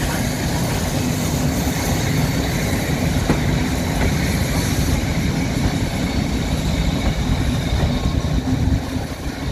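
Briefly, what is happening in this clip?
Steam-hauled passenger train of the Ol49 locomotive moving on the track.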